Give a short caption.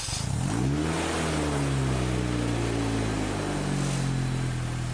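Honda Jazz GE8 car engine, a 1.5-litre four-cylinder, running in the nose of a homebuilt STOL aircraft.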